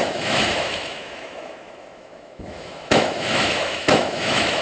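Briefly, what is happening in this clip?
Five rifle shots, each a sharp crack with a long echo under the covered firing line's roof.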